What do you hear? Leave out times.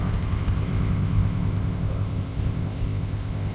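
Wind buffeting the microphone of a camera mounted on a moving motor scooter, a steady low rumble with the scooter's engine and road noise beneath it.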